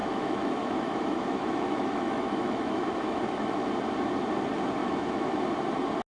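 Steady, even background noise, a constant rushing hiss with no events in it, that cuts off abruptly into silence near the end.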